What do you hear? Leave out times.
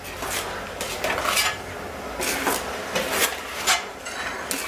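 Ground roasted walnuts being scraped out of a metal roasting pan with a hand scraper and sliding down a chute, a run of irregular rasping scrapes of metal through the coarse meal. A low steady hum from the mill's machinery runs underneath.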